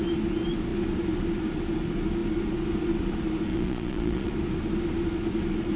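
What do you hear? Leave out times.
Steady cabin noise inside a Boeing 787-10 taxiing after landing: an even hum of the engines and air system with a constant low tone, holding the same level throughout.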